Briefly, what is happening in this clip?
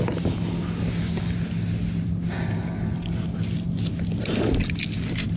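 Handling noises in a kayak cockpit as a caught tautog and the angler's gear are moved about.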